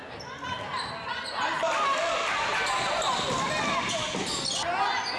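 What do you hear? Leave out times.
Basketball game in a gym: a ball bouncing on the court amid a steady din of voices from the crowd and players.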